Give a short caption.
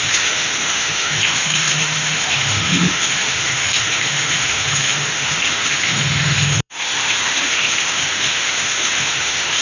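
Heavy rain falling steadily, with water streaming off a roof edge and splashing below.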